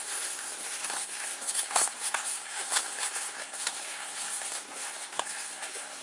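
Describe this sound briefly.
A litter of newborn Bearded Collie puppies suckling at their mother: a busy, irregular run of small wet clicks and smacks, with some rustling.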